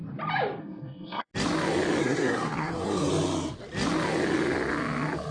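A brief falling animal call, then an abrupt cut about a second in to a large animal roaring loudly in long calls, with a short break near the middle.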